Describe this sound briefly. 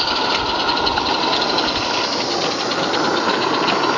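Small live-steam garden-railway locomotive running with a train, a fast hissing chuff with the coaches' wheels rattling on the track; it swells as the train passes close and fades as it runs off.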